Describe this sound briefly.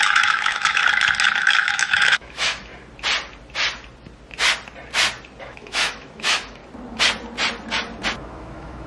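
Ice cubes clinking and rattling in a glass as iced coffee is poured and stirred with a straw.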